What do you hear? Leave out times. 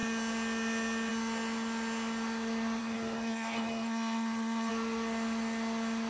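Spindle motor of a homemade CNC router running with a steady pitched hum while its engraving bit mills a block of carving wax. Some of the higher tones come and go as the machine works.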